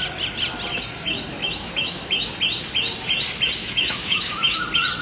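A bird chirping rapidly: short, high notes repeated evenly at about four a second. A fainter, lower whistle runs underneath in the second half.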